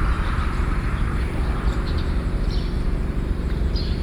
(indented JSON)
{
  "title": "美農村, Beinan Township - Birdsong",
  "date": "2014-09-07 07:17:00",
  "description": "In the morning, Birdsong, Traffic Sound",
  "latitude": "22.84",
  "longitude": "121.09",
  "altitude": "189",
  "timezone": "Asia/Taipei"
}